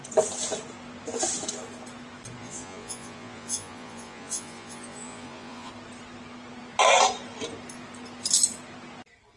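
Hands tossing sliced bitter gourd with salt and flour in a steel bowl: short gritty rustles with glass bangles jangling, over a steady hum. A loud clatter comes about six and a half seconds in and a smaller one shortly after.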